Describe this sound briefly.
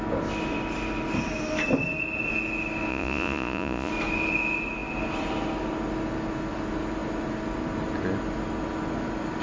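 Boehringer VDF 400 CM CNC lathe running.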